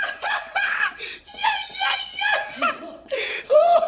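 Loud human laughter in rapid, repeated bursts, with some vocalising mixed in.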